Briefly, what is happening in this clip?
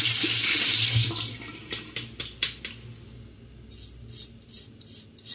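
Tap water running into a bathroom sink as a disposable razor clogged with long beard hair is rinsed out.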